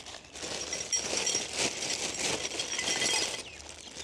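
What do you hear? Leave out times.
Clear plastic parts bags crinkling and rustling as they are handled and opened.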